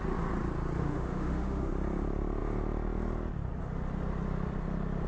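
KTM Duke 390's single-cylinder engine pulling under throttle as the bike gathers speed, with one upshift about three seconds in, over wind noise.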